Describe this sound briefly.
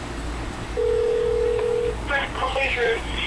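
A phone on speaker, ringing out.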